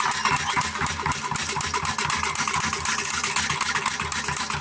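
Parai frame drums beaten fast with sticks by a group of drummers, a steady, driving run of many strokes a second.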